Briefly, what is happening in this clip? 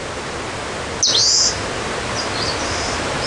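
Small songbird calling.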